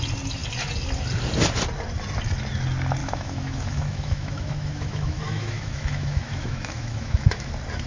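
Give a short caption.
Ghee-brushed paratha sizzling on a hot iron tawa: a steady soft hiss.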